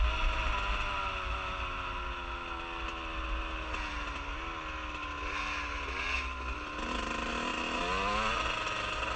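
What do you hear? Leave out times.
Dirt bike engine under way on a dirt track, revving up repeatedly through the gears and easing off.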